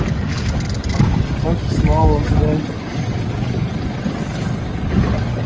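Wind rumbling on the microphone over the noise of a small outboard fishing boat on open water, with a brief faint voice about one and a half seconds in.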